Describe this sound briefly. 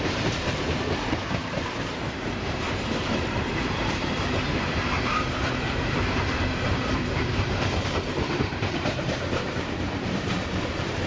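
Norfolk Southern coal train's open-top hopper cars rolling past: a steady rumble of steel wheels on rail with clickety-clack over the rail joints.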